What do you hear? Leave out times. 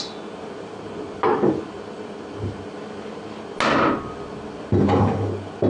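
A series of sharp wooden knocks and clunks, about seven, in small clusters: tools and wood being handled and struck at a wooden workbench.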